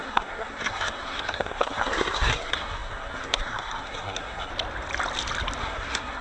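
Shallow river water sloshing and splashing around a mesh keepnet being moved in the water, with many scattered small drips and ticks.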